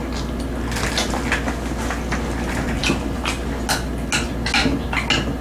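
Close-miked eating: short wet mouth clicks from chewing, with wooden chopsticks clicking against the dish. The clicks are irregular, loudest and most frequent about three and a half to four and a half seconds in.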